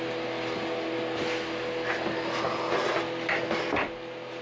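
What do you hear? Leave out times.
Sharp wooden knocks and bumps as 2x4 lumber and a shelf board are handled and fitted into a wooden frame.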